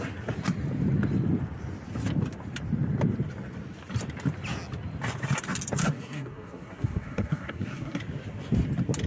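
Gear handling on a small boat while a crab ring net is hauled up from the water: an uneven low rumble with scattered sharp knocks.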